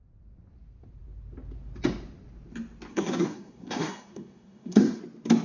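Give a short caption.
Hard motorcycle saddlebag and plastic body parts being handled and shifted.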